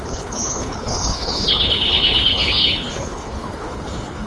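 A small bird singing one phrase: a thin high note sliding downward into a fast trill that lasts about a second, over a steady low outdoor background hum.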